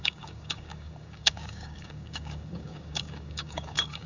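Close-up eating sounds: a person chewing, with scattered sharp mouth smacks and clicks roughly once a second over a steady low hum.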